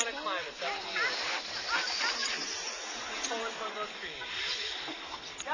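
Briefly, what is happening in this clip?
Indistinct chatter of several voices.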